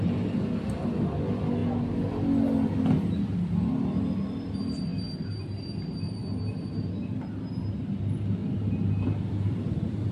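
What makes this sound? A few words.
vehicle engine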